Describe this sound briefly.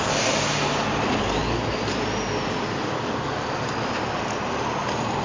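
Expressway traffic noise from close by, with a heavy truck rolling past. It is a steady rush of tyres and engines.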